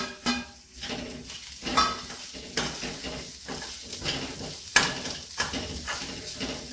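A metal spatula stirring and scraping grated coconut, onion and red chillies frying in oil in a non-stick kadai: irregular scrapes over a steady sizzle, the sharpest scrape about four and a half seconds in.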